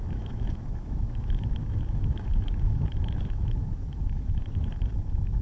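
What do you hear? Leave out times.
Motorcycle engine running along at road speed, heard from a camera on the bike, with a steady engine note that swells a few times and wind rumble on the microphone.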